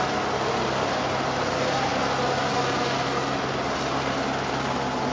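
Steady engine drone with a constant low hum over a wash of noise.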